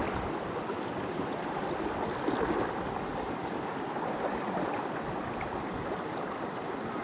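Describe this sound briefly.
River water flowing over rocks.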